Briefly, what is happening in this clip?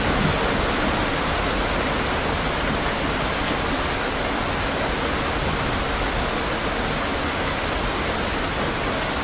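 Steady heavy rain pouring down in an even hiss.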